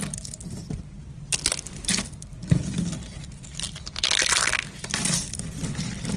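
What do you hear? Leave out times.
Hands crushing a brittle, thin-layered craft rose and its leaves into small flakes.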